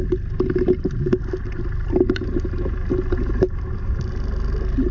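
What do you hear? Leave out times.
Underwater sound picked up by a submerged camera: a steady muffled rumble of moving water with bubbling and many small clicks and pops.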